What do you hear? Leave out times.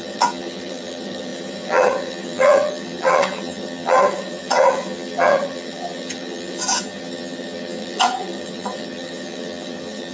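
A metal spoon clinking against a metal pot and a metal loaf pan while spooning liquid agar.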